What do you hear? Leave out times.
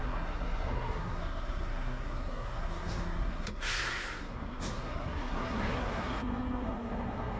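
Semi-truck diesel engine running steadily at low revs.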